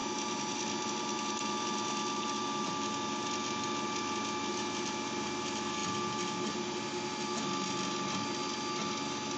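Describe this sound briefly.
FDM 3D printer running a print, its stepper motors whining at several steady pitches as the print head and geared filament extruder work.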